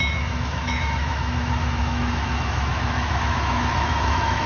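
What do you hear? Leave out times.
Norfolk Southern GE AC44C6M diesel-electric freight locomotives approaching and passing close by while holding a long train back on a downgrade, their engine rumble growing steadily louder as they draw alongside.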